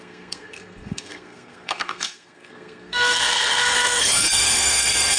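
Panasonic EZ7442 cordless drill driver with a four-brush motor, run with no load as a function test. A few clicks come first. About three seconds in, the motor starts with a whine that climbs in pitch as it speeds up, holds steady for about a second and stops. Near the end it is run again in short bursts.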